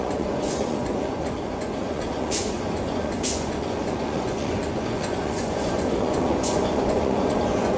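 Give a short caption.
Steady din of workshop machinery running, with scattered sharp metal clinks.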